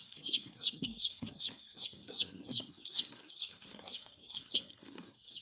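Newly hatched chicks peeping: a steady string of short, high-pitched peeps, each rising briefly then falling, about three a second.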